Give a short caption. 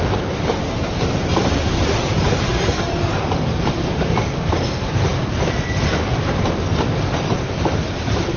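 Coal hopper wagons of a long freight train rolling past steadily, wheels clattering on the rails, with a few brief faint wheel squeals.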